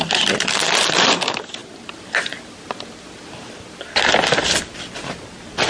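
Paper takeout wrappers and a paper bag rustling and crinkling as they are handled, in bursts with a sharp click a little over two seconds in.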